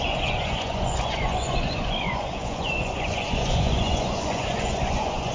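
Wild birds calling in short chirps and brief whistles, several each second, over a steady background hum.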